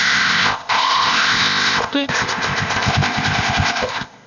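JUKI sewing machine stitching a sleeve seam in three runs with short stops between, the motor whine rising in pitch as each run starts and the needle beating fast and evenly.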